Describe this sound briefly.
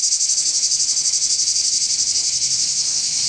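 A loud, steady, high-pitched insect chorus with a fast pulsing trill.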